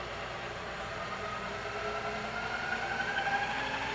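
Wells Index 823 milling machine's 5 HP three-phase spindle motor and drive running, powered through a rotary phase converter. A whine rises steadily in pitch from about one and a half seconds in as the spindle speed is cranked up, over a steady machine hum.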